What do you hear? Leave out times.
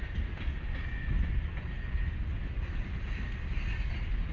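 Norfolk Southern covered hopper grain cars rolling past, their wheels making a steady low rumble on the rails.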